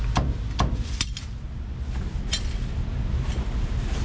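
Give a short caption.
A heavy cleaver chopping roast pork belly on a thick wooden chopping block.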